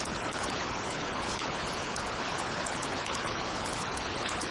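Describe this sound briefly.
Steady rain falling: an even, unbroken hiss with scattered brief taps of single drops standing out.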